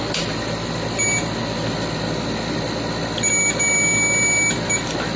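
UNI-T UT50B multimeter's continuity buzzer beeping as its probes bridge a zero-ohm jumper resistor: a short beep about a second in, then a steady high beep lasting over a second, and a brief chirp near the end. The beep signals continuity through the jumper, whose reading is near zero ohms. A light click comes just after the start.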